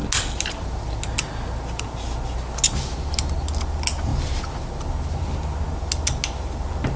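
Light scattered clicks and ticks of a hex key and small frame screws being worked into a paintball marker's grip frame, with one sharp click just after the start, over a low steady hum.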